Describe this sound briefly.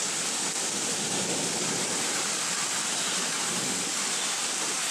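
Steady hiss of falling rain.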